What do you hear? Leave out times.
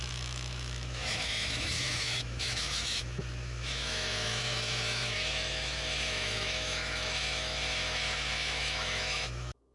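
Craftsman bench grinder's induction motor running steadily, with the steel katana blade held against its wheel and grinding with a rasping hiss.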